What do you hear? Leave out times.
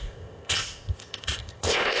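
A Smith & Wesson Shield 9mm pistol, its steel magazine and loose cartridges being handled on a wooden tabletop: an irregular series of sharp metallic clicks and clacks.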